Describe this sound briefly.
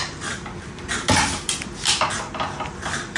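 Workshop work noise.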